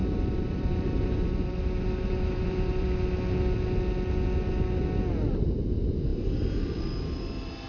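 Radio-controlled model aircraft's engine running at a steady pitch, then throttling back with a falling pitch about five seconds in. Near the end a model helicopter is heard running steadily, somewhat quieter.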